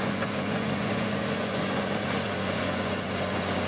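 Caterpillar D7R crawler bulldozer's diesel engine running steadily as the machine pushes dirt with its blade, a low, even drone.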